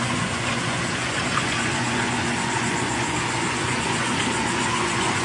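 Steady mechanical hum with running water, typical of a swimming pool's pump and the water it circulates.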